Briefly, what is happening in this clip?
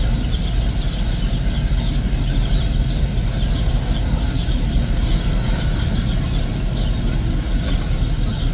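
A person chewing a mouthful of chicken sandwich inside a car, with small scattered mouth clicks over a steady low rumble.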